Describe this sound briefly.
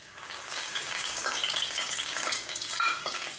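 Fresh curry leaves crackling and sizzling as they fry in hot oil in an aluminium kadai, with the burner switched off, while a spoon stirs them.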